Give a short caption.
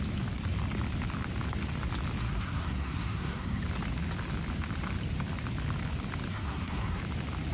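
Light rain falling steadily.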